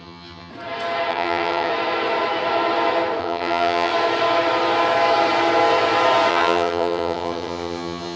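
A CSX freight locomotive's air horn, still some way off, sounds one long chord blast, starting about half a second in and stopping about six and a half seconds in.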